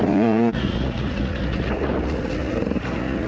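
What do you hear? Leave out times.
Enduro motorcycle engine revving up and falling back again and again as the throttle is worked.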